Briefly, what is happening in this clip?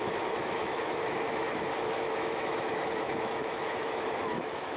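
Diesel locomotive 2200's engine running hard under open throttle.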